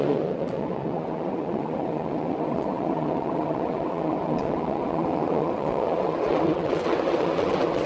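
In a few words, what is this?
train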